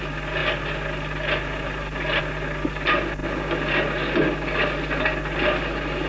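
Steady low electrical hum and hiss with soft clicks recurring about once a second.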